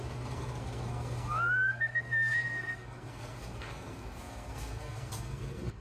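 Paint booth exhaust fan running with a steady hum. About one and a half seconds in, a short whistle rises in pitch and holds for about a second.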